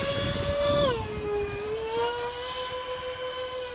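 Motor of a radio-controlled Me 262 model jet whining steadily in flight overhead. About a second in, the pitch drops as the throttle comes back, then slowly climbs partway again.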